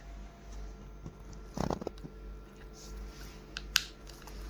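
Small plastic toy truck parts being handled and pressed together: soft scraping with a cluster of clicks about two seconds in and one sharp click about four seconds in.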